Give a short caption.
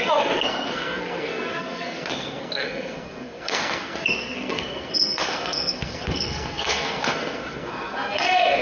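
Badminton rally: repeated sharp hits of rackets on the shuttlecock, short high squeaks, and players' brief calls and voices in a gymnasium hall.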